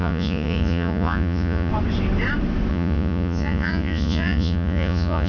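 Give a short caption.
Steady low engine and road rumble heard from inside a moving minibus.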